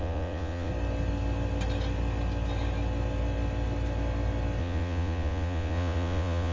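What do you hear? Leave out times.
Arc welding on a thick steel pipe: the welder's steady hum with the arc crackling.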